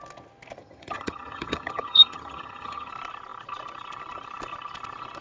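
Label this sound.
network switch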